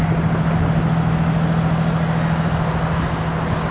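Diesel engine of an aerial ladder fire truck running with a steady low hum over a rumble.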